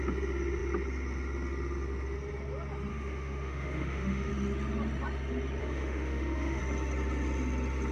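Preet 949T track-type combine harvester's diesel engine running steadily, a low even drone.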